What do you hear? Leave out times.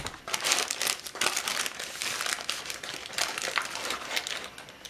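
Baking paper being folded and crumpled around a whole fish in a metal roasting tray.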